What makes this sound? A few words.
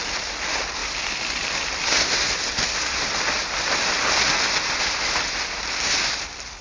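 foil sheet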